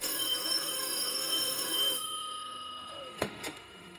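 Telephone bell ringing for about two seconds, then the ring dying away.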